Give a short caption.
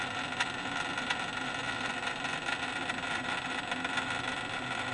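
Steady hum and whir of the small electric motor of a display turntable slowly rotating.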